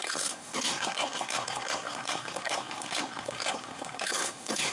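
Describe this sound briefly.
Half-scale Olds hit-and-miss gas engine running, with a fast, steady mechanical clatter as it coasts.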